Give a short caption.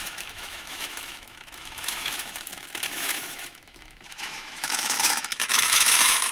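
Dry pasta pieces (fusilli and penne) clattering and rattling as handfuls are let fall into stainless steel bowls.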